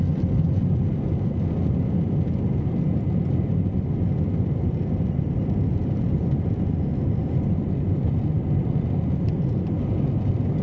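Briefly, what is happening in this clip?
Airliner's jet engines heard from inside the cabin at low thrust while taxiing.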